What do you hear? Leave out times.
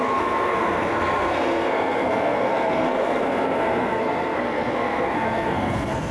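A Siemens Vectron electric locomotive passes close by.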